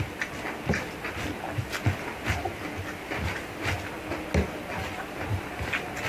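A person eating by hand: quiet chewing and irregular soft clicks as fingers mix and pick up food on a plate, with one sharper click about two-thirds of the way through.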